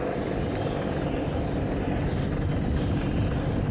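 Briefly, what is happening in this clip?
AgustaWestland Apache AH1 attack helicopter coming in low and settling into a hover to land, its twin-turboshaft engines and rotors making a steady helicopter drone.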